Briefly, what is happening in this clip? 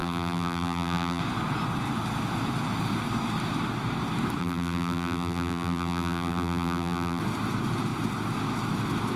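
Claas Lexion 480 combine harvester running under load while harvesting and unloading grain into a chaser bin, with a Ford New Holland 8970 tractor running alongside: a steady machinery noise.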